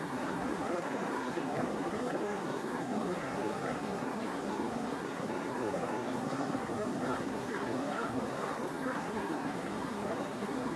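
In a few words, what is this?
outdoor ambience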